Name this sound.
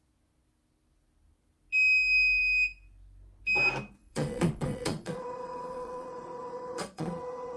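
embroidery machine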